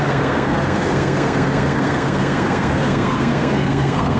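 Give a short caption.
Class 150 Sprinter diesel multiple unit pulling into the platform, its underfloor diesel engines running with a steady low hum under a broad rumble.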